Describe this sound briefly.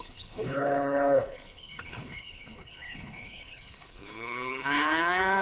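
Cows mooing.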